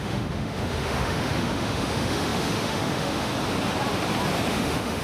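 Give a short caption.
Steady surf: waves breaking and washing over rocks along the shore, with wind on the microphone.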